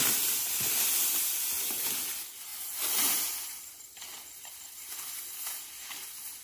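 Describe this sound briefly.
Dry upland rice plants rustling and crackling in irregular surges as they are handled during a hand harvest.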